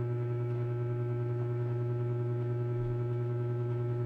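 Steady low electrical hum with several fainter, higher steady tones over it.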